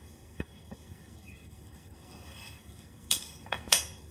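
Small kitchen knife on a hard countertop: a short click about half a second in, a faint scrape of the blade through thin gyoza dough, then two sharp clicks near the end, the second the loudest, as the knife is knocked and set down on the counter.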